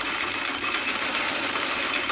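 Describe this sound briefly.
Flat-belt-driven metal lathe running steadily while turning a steel workpiece down to diameter.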